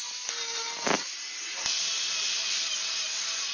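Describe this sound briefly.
Angle grinder with a thin cut-off disc cutting steel sheet: the hiss of the disc biting the metal over the motor's steady whine.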